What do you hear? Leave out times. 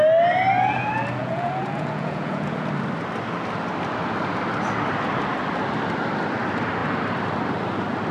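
A vehicle siren giving short rising whoops.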